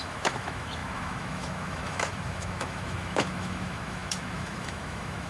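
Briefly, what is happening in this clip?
A tape-wrapped cardboard box being cut open with a pocket knife.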